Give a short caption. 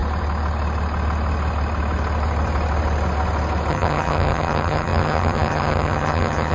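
Engine of a 1998 Douglas TBL280 aircraft tow tractor idling steadily with a low, even hum.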